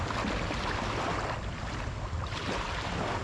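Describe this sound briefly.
Wind and small waves lapping at a riverbank: a steady rushing noise that swells and fades, with a few faint clicks.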